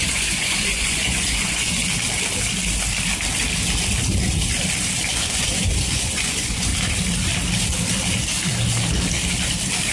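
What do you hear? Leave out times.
Ground-level fountain jets splashing onto wet paving: a steady hiss of falling water, with an uneven low rumble underneath.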